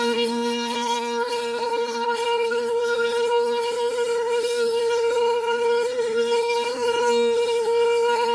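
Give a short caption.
Sentry 10V outdoor warning siren sounding the steady Alert signal: one unbroken, level tone with no rise or fall in pitch.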